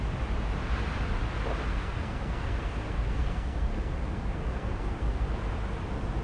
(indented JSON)
{
  "title": "Izanska Cesta, Ljubljana, Slowenien - rain, wind, thunder",
  "date": "2013-05-20 22:13:00",
  "description": "recording a strong wind with rain, open windows in a small house, olympus LS-14, build in microphones, center enabled",
  "latitude": "46.04",
  "longitude": "14.51",
  "altitude": "289",
  "timezone": "Europe/Ljubljana"
}